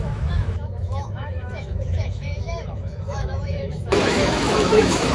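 Low rumble with faint voices in the distance. About four seconds in, an abrupt cut to the dense, overlapping chatter of a crowd.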